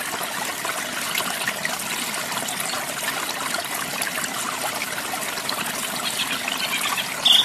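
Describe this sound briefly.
Steady rush of a waterfall.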